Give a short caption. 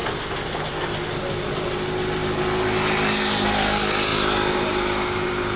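A motor engine close by, running with a steady hum of unchanging pitch.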